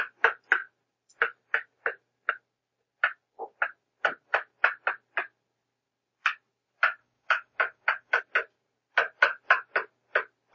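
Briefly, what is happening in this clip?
Stylus tip clicking and tapping on a hard tablet screen during handwriting.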